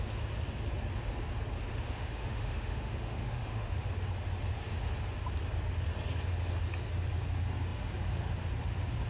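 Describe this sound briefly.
Drain jetting machine running steadily with a low, continuous engine drone while its high-pressure hose jets a blocked drain through the rodding eye.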